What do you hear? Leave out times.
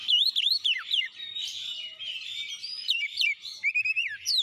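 Oriental magpie-robin (kacer) singing loud, rapid, varied whistled phrases.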